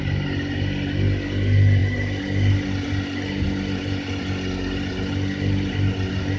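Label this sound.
motorcycle engine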